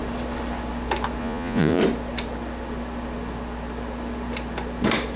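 Eject mechanism of a slim Compaq 5.25-inch floppy drive clicking and snapping as it is worked by hand: a few light clicks about a second in, two sharp snaps about two seconds in, and another near the end. The mechanism is freshly greased after being gummed up and is starting to move more easily.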